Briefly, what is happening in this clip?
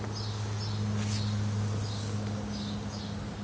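A bird chirping repeatedly outdoors.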